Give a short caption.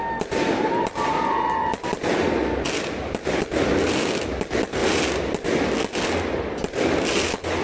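Fireworks going off in quick succession.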